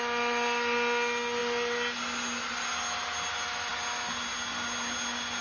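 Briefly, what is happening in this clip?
A few small handling clicks.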